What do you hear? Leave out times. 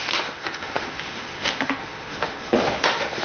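Cardboard box being opened and paper coffee-bean pouches handled: irregular rustling, crinkling and small taps and knocks, some sharp and loud.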